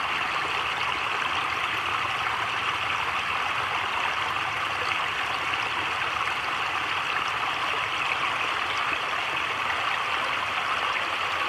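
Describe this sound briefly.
Heavy rain falling on a creek's surface and the surrounding leaves, a steady, even hiss with no thunder.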